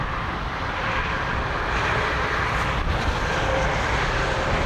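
Steady rushing noise of wind and passing highway traffic, with low buffeting of wind on the microphone; the rush swells slightly a couple of seconds in.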